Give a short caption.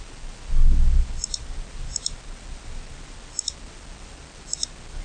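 Computer mouse button clicking.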